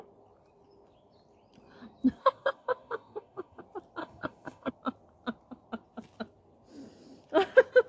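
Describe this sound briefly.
A woman laughing hard in short, rhythmic bursts.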